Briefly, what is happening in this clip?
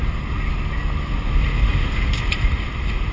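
BMW car accelerating, heard from inside the cabin.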